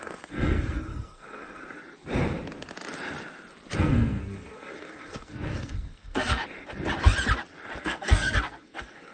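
A worn-out rider breathing hard and straining in short bursts, with scuffing and rustling as the dirt bike is wrestled over rock and dry leaf litter. The loudest bursts come in the last few seconds.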